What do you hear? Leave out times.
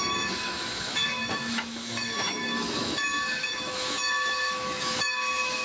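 Strasburg Rail Road No. 90, a 2-10-0 steam locomotive, standing and hissing loudly with escaping steam. Several steady, whistling tones run through the hiss.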